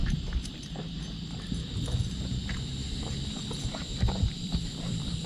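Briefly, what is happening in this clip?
Footsteps on a concrete sidewalk with irregular clicks and rattles as a dog is walked on a leash.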